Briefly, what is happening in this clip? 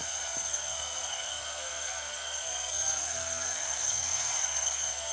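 Chorus of tropical forest insects such as cicadas, droning steadily at a high pitch.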